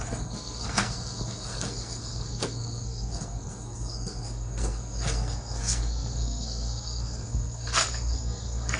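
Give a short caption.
Insects chirring steadily at a high pitch.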